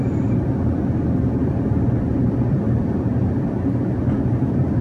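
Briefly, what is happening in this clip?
Steady low outdoor rumble, a constant background hum.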